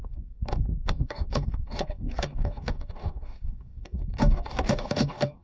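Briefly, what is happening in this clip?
Handling noise on a rifle carrying a scope-mounted camera as the rifle is swung across the hillside: a string of sharp clicks, knocks and scrapes over a low rumble.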